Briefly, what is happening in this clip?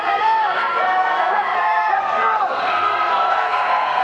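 A dense crowd of fans shouting and calling out over one another, many voices at once with no single voice standing out.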